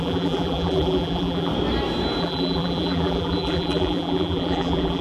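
Vertical indoor skydiving wind tunnel running with a flyer in the air: a loud, steady rush of air with the hum of its fans underneath.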